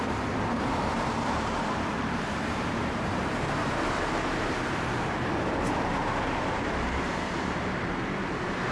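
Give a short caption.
Road traffic going by.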